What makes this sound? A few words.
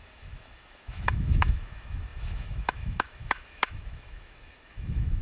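mallet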